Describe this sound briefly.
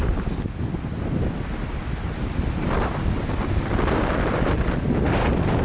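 Strong wind buffeting the microphone in gusts, over the rush of river current.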